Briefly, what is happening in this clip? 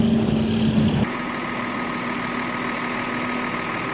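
AMX-10 RC armoured car's engine running under load as it drives over rough, rocky ground.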